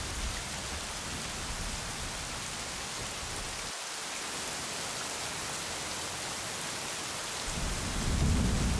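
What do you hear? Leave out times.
Thunderstorm: steady rain hiss with two long rolls of deep thunder.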